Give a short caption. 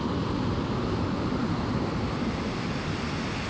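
Waterfall or fast mountain creek.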